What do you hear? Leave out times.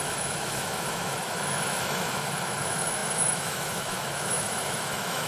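Westland Sea King helicopter running on the ground with its twin Rolls-Royce Gnome turboshaft engines going and its rotors turning: a steady turbine whine over the rotor noise.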